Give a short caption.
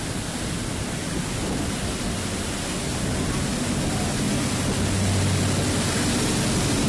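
Steady rushing and splashing of a suburban electric train wading slowly through floodwater over submerged tracks, water churning along the side of the coach.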